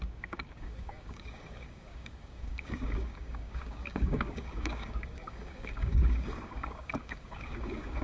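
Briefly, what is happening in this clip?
Werner paddle blades dipping and splashing beside a whitewater kayak, with water slapping the hull under a deck-mounted action camera and a steady low rumble.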